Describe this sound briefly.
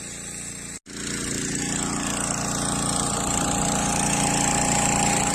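A small engine or motor running steadily, its tone shifting a couple of times.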